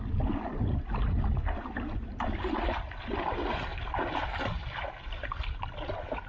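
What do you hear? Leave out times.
Legs wading through thigh-deep creek water, sloshing and splashing with each stride.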